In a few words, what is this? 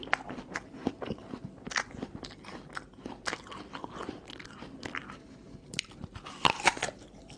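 apple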